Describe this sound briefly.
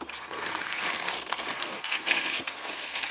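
Inflated latex modelling balloons rubbing, squeaking and creaking against hands as a chain of balloon bubbles is stretched and twisted.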